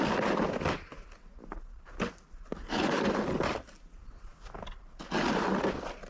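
Snow shovel scraping and pushing through snow on the ground, three strokes of about a second each, one every two and a half seconds or so.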